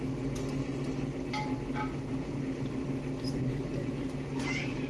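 Creamy cheese sauce sizzling in a frying pan over a steady low hum, with a few light clicks of a spatula and a plastic colander against the pan. There is a brief louder clatter near the end as cooked spaghetti is tipped in from the colander.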